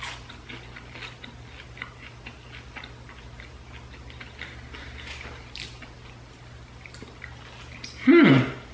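A person chewing a crispy crinkle-cut fry: faint crunching and mouth clicks. About eight seconds in there is one short, loud voiced sound from the eater.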